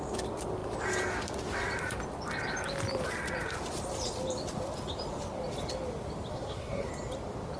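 A crow cawing four times in quick succession, harsh calls spaced about half a second apart, with faint small-bird chirps behind.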